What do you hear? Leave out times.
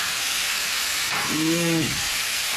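Chicken thighs sizzling steadily on a hot flat-top griddle as they are turned and mixed with tongs in barbecue rub.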